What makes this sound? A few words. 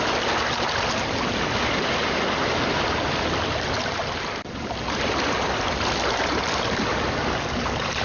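sea water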